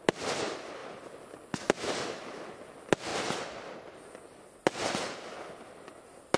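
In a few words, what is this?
fireworks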